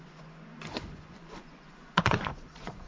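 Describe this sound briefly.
Handling noise as beehives are uncovered: scattered knocks and rustling while the stones and white plastic sacks covering the wooden hive boxes are moved.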